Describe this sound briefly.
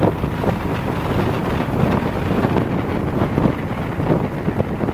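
Wind buffeting the microphone of a camera mounted on a moving car's roof, in irregular gusts over the steady rush of the car driving at expressway speed.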